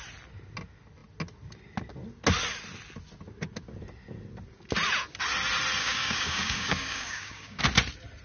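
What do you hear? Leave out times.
Electric drill-driver with a socket bit backing out the plastic glovebox-mounting screws under the dashboard.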